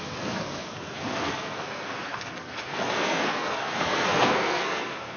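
Ocean surf: waves washing in as a steady rush that swells to its loudest about four seconds in, then eases off.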